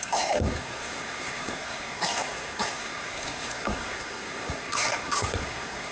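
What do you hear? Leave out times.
Footsteps on stony ground with several short sharp sounds.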